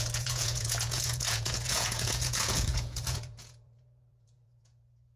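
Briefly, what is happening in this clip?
Magic: The Gathering booster pack's foil wrapper crinkling and being torn open.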